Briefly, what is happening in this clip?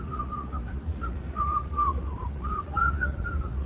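A person whistling a short, wavering tune of quick notes, ending on a longer held note, over a steady low rumble.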